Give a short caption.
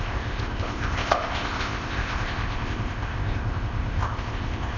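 Steady hiss of heavy rain falling outside, with a couple of faint ticks.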